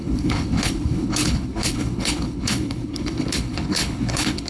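Small plastic toy cars handled on a wooden tabletop, giving sharp plastic clicks and knocks about twice a second, fairly evenly spaced.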